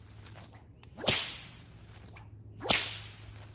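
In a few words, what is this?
whip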